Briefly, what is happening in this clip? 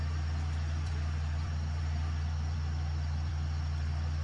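Tow truck engine running steadily, a low even hum with no change in pitch.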